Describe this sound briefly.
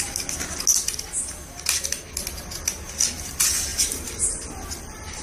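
Scissors snipping through a sheet of coloured paper: a run of short, crisp cuts with the paper rustling between them.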